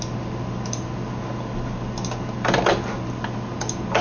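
Computer mouse clicking: a few faint single clicks, then two louder double-clicks, about three and four seconds in, over a faint steady electrical hum.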